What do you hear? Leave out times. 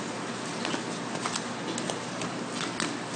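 Handling noise.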